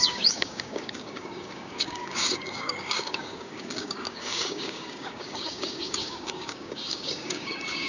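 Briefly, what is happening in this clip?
Eating with chopsticks from a rice bowl: scattered sharp clicks of chopsticks against the bowl, along with chewing.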